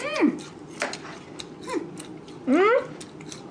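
Short wordless vocal cries that slide in pitch: a steeply falling one near the start, a brief one about two seconds in, and a rising one near the end. About a second in there is one sharp click, such as a knife meeting a plastic cutting board.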